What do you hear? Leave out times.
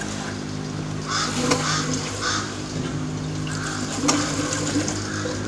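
Water gurgling and splashing in an aquaponics fish tank and its drain.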